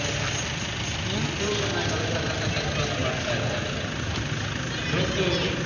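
A vehicle engine idling steadily under indistinct, quiet voices of several people talking.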